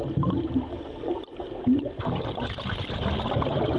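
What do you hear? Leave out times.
Scuba diver breathing through a regulator underwater.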